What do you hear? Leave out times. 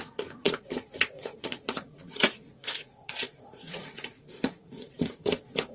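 Cake batter being mixed by hand in a bowl.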